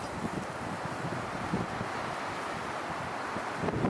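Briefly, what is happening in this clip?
Wind on the microphone and rustling in dry leaves and pine needles, with scattered soft crunches and thuds.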